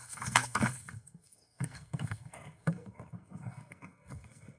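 A pit bull's teeth and jaws knocking and scraping on an overturned plastic 5-gallon bucket as he tries to bite around it, with the dog's own breathing. Sharp clicks in the first second, then a string of irregular duller knocks and thuds after a short pause.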